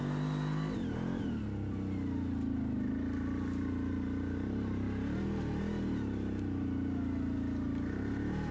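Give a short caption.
CFMoto 1000 ATV's V-twin engine running while riding on a trail.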